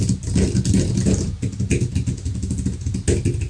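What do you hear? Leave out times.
Typing on a V-Wing foldable ergonomic Bluetooth keyboard: a quick, uneven run of light clicks and taps from its stiff, non-mechanical plastic keys, over a low steady rumble.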